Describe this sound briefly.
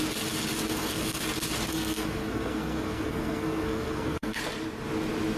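Electric arc tack-welding on a steel harvester chain bar.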